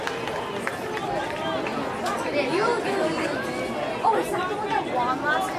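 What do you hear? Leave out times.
Several spectators talking at once, their overlapping voices making a steady chatter with no single clear speaker.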